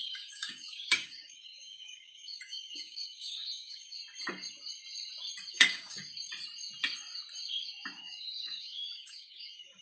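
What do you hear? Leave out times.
Fast, high-pitched chirping trills from small animals outside keep going with brief pauses, while forks click and clink against plates now and then.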